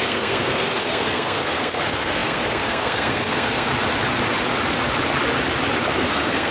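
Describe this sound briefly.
Hot-spring stream rushing steadily, an even wash of water noise.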